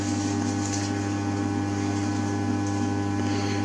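Steady, buzzy mains hum from an energised ferroresonant transformer and Variac, the ferro's magnetic core driven well into saturation at about 270 volts input.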